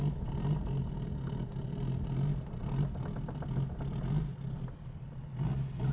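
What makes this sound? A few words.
car engine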